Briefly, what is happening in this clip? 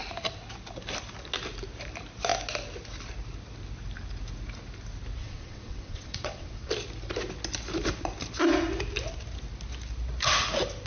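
Pressed eyeshadow being scraped out of its compact with a plastic tool.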